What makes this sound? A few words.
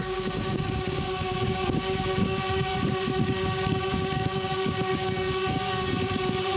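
drone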